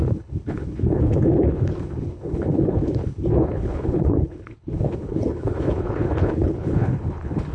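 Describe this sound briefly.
Wind buffeting the microphone in uneven gusts, with footsteps on a gravel track.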